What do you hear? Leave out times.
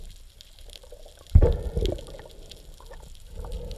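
Muffled underwater sound of sloshing and bubbling water, with scattered short knocks and clicks.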